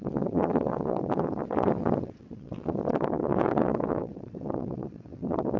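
Gusts of wind buffeting the microphone: a loud, rushing noise that dips briefly about halfway through and again near the end.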